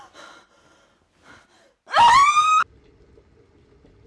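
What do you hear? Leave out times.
A woman gasps loudly awake.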